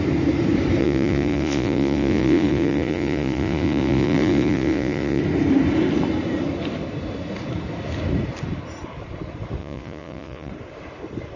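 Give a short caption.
Freight train of rail tank cars rolling past close by.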